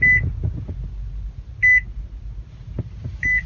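A 2016 Nissan Pathfinder's interior warning chime beeps three times, evenly spaced about a second and a half apart. Each beep is one short, high tone.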